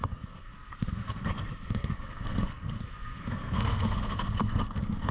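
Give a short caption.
Wind rumbling on the microphone during a fast downhill ride on a rough trail, with frequent clicks and clattering from the ride over rocks.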